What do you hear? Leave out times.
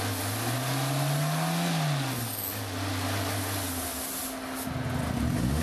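Toyota 1SZ-FE 1.0-litre four-cylinder engine running with its throttle body open and the air filter off.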